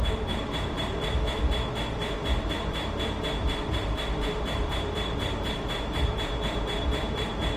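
Tattoo-removal laser firing a steady train of sharp pulses, about five a second, over the steady rush of a cold-air cooling machine and a constant high whine from the equipment.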